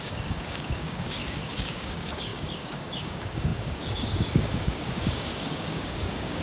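Zwartbles sheep moving about and grazing close by, with wind rumbling on the microphone and a few bird chirps.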